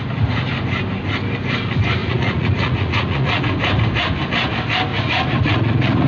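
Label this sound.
hand saw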